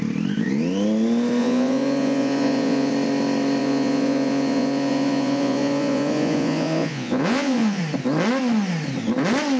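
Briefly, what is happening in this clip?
Triumph Daytona 675's three-cylinder engine, through an Arrow race exhaust, revved while the bike stands still.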